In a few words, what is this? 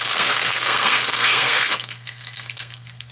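wrapping paper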